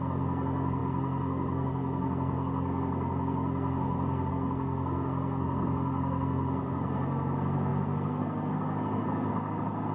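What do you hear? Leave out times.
Single-engine light aircraft's engine and propeller running steadily at low power, heard from inside the cabin.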